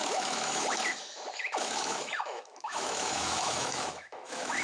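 Four LEGO Power Functions medium motors and their gearing whirring as the tank drives and turns on its tracks, cutting out briefly about three times and starting again. Short rising and falling whines come as the motors spin up and down.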